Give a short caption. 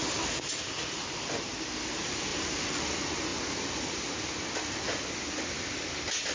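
Steady engine and tyre noise of a moving vehicle on a wet road, heard from inside.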